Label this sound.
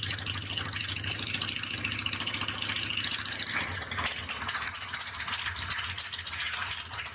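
motorcycle engine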